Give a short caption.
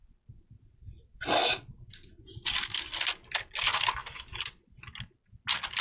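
A sheet of thin tracing paper rustling in several short bursts as it is lifted off the light pad and laid back down.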